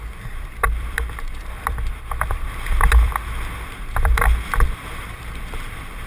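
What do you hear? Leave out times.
Mountain bike descending a rough, rocky downhill trail, heard from a helmet camera: wind rumbles on the microphone while the bike rattles and knocks over stones and bumps in quick, irregular clatters.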